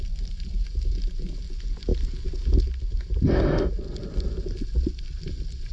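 Underwater sound through a camera housing: a steady low rumble with faint scattered clicks, and one gurgling burst of a scuba diver's exhaled bubbles a little past halfway.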